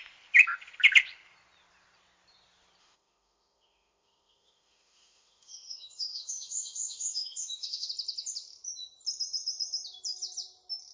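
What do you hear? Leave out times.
Songbirds singing in separate phrases with silent gaps between.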